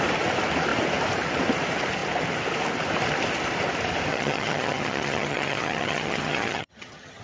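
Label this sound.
running water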